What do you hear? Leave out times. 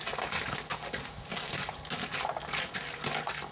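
Thoroughbred stallion's hooves clip-clopping at a walk on a muddy gravel track, a string of sharp, uneven hoofbeats.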